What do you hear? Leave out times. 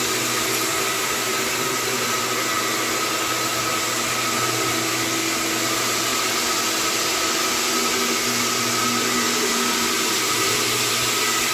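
Large canister wet/dry vacuum running steadily, its motor humming while sanding dust is sucked up from the hardwood floor through a long hose.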